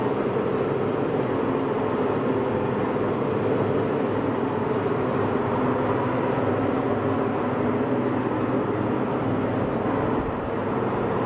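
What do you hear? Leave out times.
Soft-biscuit production line running: the rotary moulder and conveyor machinery give a steady, even machine noise with a low hum and no breaks.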